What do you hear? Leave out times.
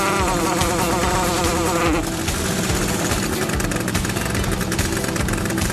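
Shibaura SF756AZ water-cooled portable fire pump's engine running with a fast buzzing beat.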